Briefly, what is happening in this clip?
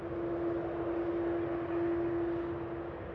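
Boeing 747-8F's four GEnx turbofan engines running at low ground power as the freighter taxis.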